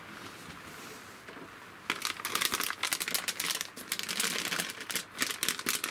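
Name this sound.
plastic bag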